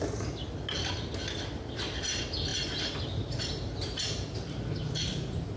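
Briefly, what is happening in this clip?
Irregular light metallic clicks and clinks of hand tools on the valve adjusters of a Mitsubishi 8DC11 V8 diesel engine as the valve clearance is set.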